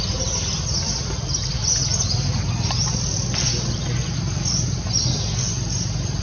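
Steady high-pitched insect drone, with short high chirps every second or so and a faint knock about two and a half seconds in.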